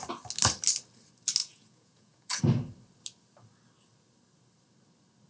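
Plastic sports-drink bottle being handled and its screw cap twisted open: a quick run of sharp clicks and crackles, with one louder crackle about two seconds in.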